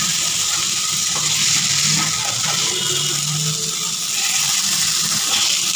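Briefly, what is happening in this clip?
Fish pieces in a green herb marinade sizzling steadily as they fry in oil on a hot flat tawa. A spatula scrapes and taps against the pan now and then as the pieces are turned.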